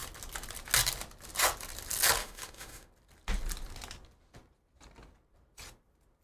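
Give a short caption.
A Donruss basketball hobby pack's wrapper being torn open and crinkled.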